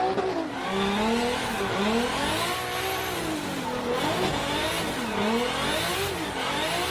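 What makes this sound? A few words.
race car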